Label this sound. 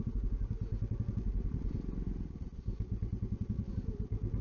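motorcycle engine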